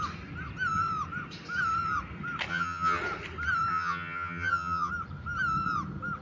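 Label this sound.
animal call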